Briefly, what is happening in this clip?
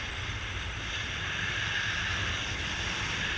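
Polini two-stroke paramotor engine running in flight.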